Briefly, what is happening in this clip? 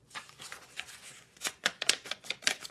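Foam ink blending tool dabbed and scrubbed over book-page paper, applying ink to the page edges in bursts of quick, soft taps and rubs.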